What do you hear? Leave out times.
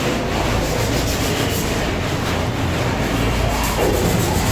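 Notched steel trowel scraping cement-based tile adhesive across a concrete wall, a continuous rasping rub of stroke after stroke.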